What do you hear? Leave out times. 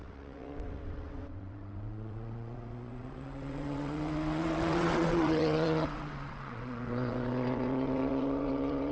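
Suzuki Swift Sport ZC33S 1.4-litre turbo four-cylinder accelerating hard through the gears with the Max Racing exhaust valve open.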